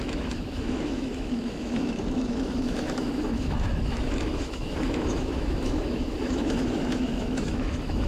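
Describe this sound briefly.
Commencal Meta TR full-suspension mountain bike rolling fast down a dirt forest trail: steady rumble of the tyres on the dirt, with scattered knocks and rattles as the bike goes over bumps.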